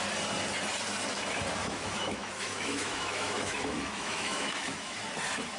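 Henry tub vacuum cleaner running steadily with its motor hum and suction rush, with a few short knocks as it works the carpeted stairs.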